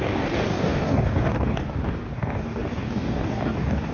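A boat's motor running steadily, mixed with a rush of wind and water.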